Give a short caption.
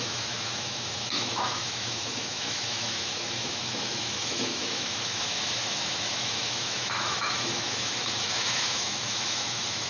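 Water spinach (kangkung) sizzling as it is stir-fried in a wok, with a wooden spatula scraping and knocking against the pan a few times.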